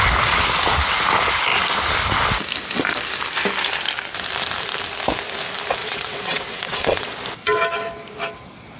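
Food deep-frying in hot oil in a metal pot: a dense crackling sizzle that stops suddenly about two and a half seconds in. Scattered sharp clicks follow, the loudest about seven seconds in, then near the end a few metal clinks of a spoon against a pan with a short ring.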